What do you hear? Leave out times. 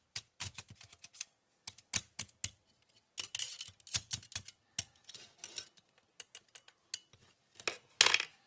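Light metallic clicks, taps and scrapes of a folding metal camp stove's panels and wire mesh grate being handled and fitted together by hand.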